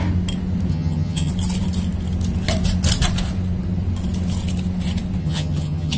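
Crushed ice being pressed by hand into a drinking glass held over a steel mixer jar: scattered light clinks and crunches of ice against the glass and steel. A steady low hum runs underneath.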